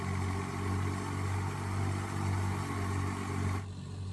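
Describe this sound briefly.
Tractor-powered wheat thresher running under load: a steady, loud engine drone mixed with the whir of the threshing machine.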